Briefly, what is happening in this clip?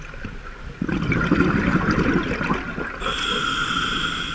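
A scuba diver breathing through a demand regulator underwater.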